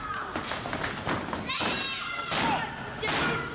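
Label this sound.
wrestling ring impact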